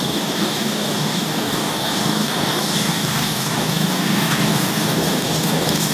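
A steady low mechanical hum under even background noise, with no distinct events.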